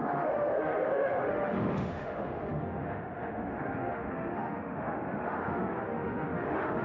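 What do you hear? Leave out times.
Airstrike on a town: a long, steady rumbling roar of a bomb blast and a warplane.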